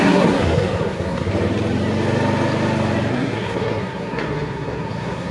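A small engine running steadily, dropping in level about a second in and then going on more quietly.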